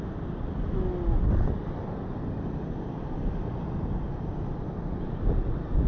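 Wind buffeting the microphone as a steady low rumble, with stronger gusts about one and a half seconds in and again near the end.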